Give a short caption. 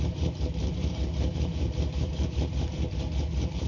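Camaro SS's 5.7-litre LS1 V8 with ported heads and a Texas Speed 228R camshaft idling with a choppy, pulsing lope through its exhaust.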